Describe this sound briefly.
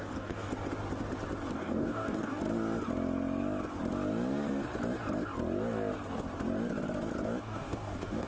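Dirt bike engine running under way, its revs rising and falling again and again as the throttle is worked.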